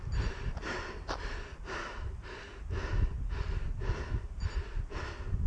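A runner panting hard after a run, short heavy breaths about twice a second.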